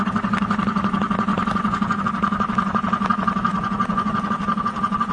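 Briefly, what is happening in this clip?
Computerized pattern sewing machine stitching a herringbone pattern: a rapid, steady run of needle strokes over the machine's motor hum.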